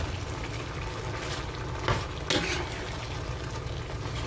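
Tteokbokki, rice cakes in red sauce, simmering in a frying pan while it is stirred with a plastic ladle. Two sharp knocks of the ladle against the pan, about two seconds in and again half a second later.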